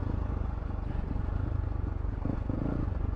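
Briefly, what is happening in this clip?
2022 Yamaha YZ450F's 450 cc four-stroke single-cylinder engine under way, revving up and easing off again and again as the dirt bike is ridden.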